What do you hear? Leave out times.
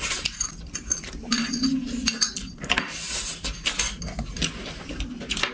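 Cutlery and dishes clinking and scraping during a meal, a quick, irregular run of small clicks.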